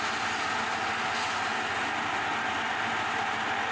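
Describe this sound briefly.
Steady mechanical running noise of a spinning chair-swing ride.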